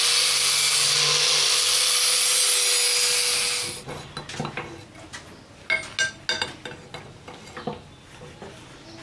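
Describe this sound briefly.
Angle grinder with an abrasive disc spinning up and grinding the rusty steel blade of a cleaver held in a vise.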